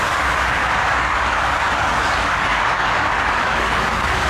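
Jet engines of a twin-engine airliner running at high power as it rolls along the runway: a loud, steady rushing noise over a low rumble.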